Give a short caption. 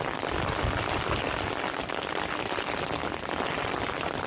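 Steady rain pattering on floodwater and vegetation, a dense hiss of many small drop ticks.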